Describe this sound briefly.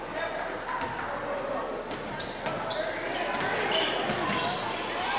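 A basketball being dribbled on a hardwood gym floor during play, amid crowd chatter and shouts in a large gym.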